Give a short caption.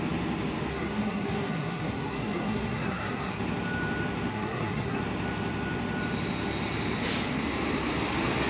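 City buses idling and pulling away from a curbside stop amid steady street traffic.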